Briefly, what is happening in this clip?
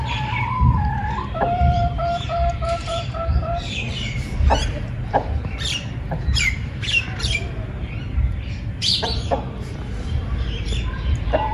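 Chicken calls.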